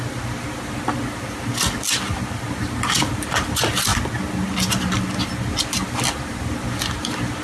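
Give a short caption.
German Shepherd puppy mouthing and pawing a plastic cat track-ball toy.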